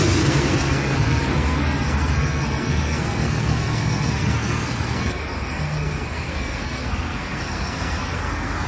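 Outdoor city ambience: a steady low rumble of distant traffic.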